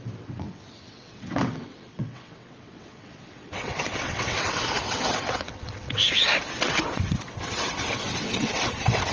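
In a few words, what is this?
wooden spoon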